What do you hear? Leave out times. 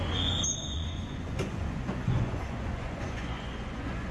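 Steady low rumble of vehicles idling in a covered airport pick-up bay, with a few short high-pitched tones.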